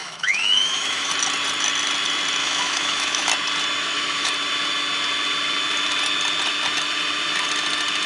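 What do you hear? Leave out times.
Electric hand mixer whipping egg whites in a glass bowl.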